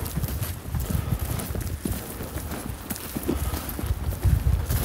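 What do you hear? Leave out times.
Footsteps walking over dry, loose, freshly sown topsoil: a continuous run of soft, dull thuds.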